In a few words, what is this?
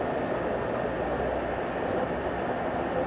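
ambient noise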